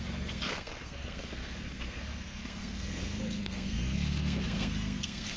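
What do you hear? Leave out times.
Jeep Wrangler engine running at low revs as it crawls over rocks.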